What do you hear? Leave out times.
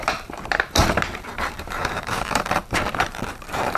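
Clear plastic blister packaging crinkling and crackling as it is handled and lifted out of the box, with irregular sharp clicks.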